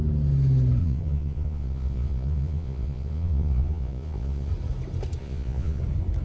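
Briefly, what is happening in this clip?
Car interior road noise while driving on snow-covered streets: a steady low engine and tyre rumble.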